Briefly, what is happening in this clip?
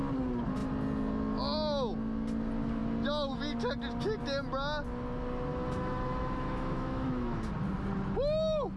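Honda Integra's VTEC four-cylinder engine heard from inside the cabin during a full-throttle pull with VTEC working, its solenoid wiring freshly resoldered.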